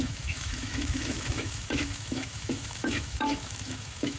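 Minced garlic, spring onion and chili frying in oil in a steel wok with a soft sizzle, stirred and scraped by a metal ladle. Sharp clinks of the ladle against the wok come through, the loudest about two and three and a half seconds in.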